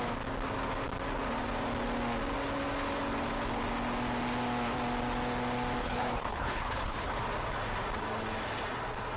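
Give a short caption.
BMW 335i's twin-turbo N54 inline-six pulling at full throttle from inside the cabin.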